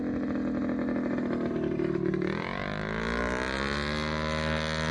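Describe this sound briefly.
Light propeller aircraft's piston engine running at high power as the plane takes off and climbs away.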